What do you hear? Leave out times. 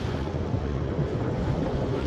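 Wind buffeting the microphone and choppy lake water splashing against the hull of a small fishing boat under way, over a steady low hum.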